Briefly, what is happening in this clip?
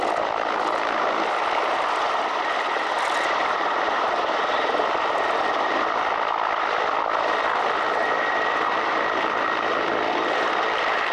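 Mil Mi-24V/35 Hind attack helicopter flying a low display pass: its twin turboshaft engines run loud with a steady high whine over the rotor noise, and the engine note shifts in pitch as it passes overhead.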